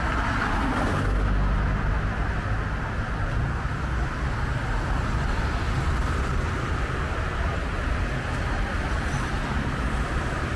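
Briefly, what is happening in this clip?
Road traffic on a multi-lane avenue: a steady rush of car engines and tyres, with several cars passing close that swell and fade.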